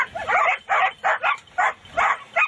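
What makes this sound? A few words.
dog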